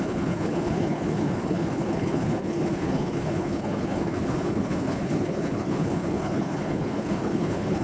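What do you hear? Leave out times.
Steady drone of a Boeing 777-200ER heard from inside the passenger cabin while the airliner taxis before take-off.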